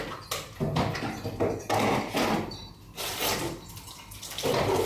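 Household cleaning noises: a run of short, irregular noisy sounds, the loudest about two seconds in.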